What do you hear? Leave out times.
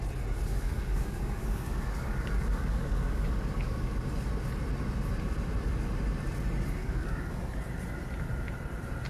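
Car heard from inside the cabin on a dirt forest road: a steady low rumble of engine and tyres.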